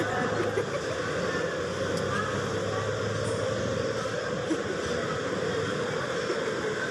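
Steady street noise of motor traffic, with engines running.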